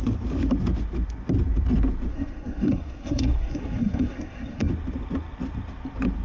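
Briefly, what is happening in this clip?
Small metallic clicks and taps as fingers work a Scania truck's toolbox lid latch and its steel release cable.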